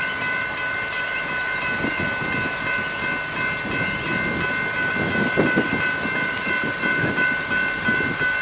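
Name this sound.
level crossing bell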